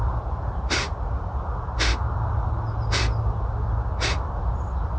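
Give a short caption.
Kapalbhati breathing.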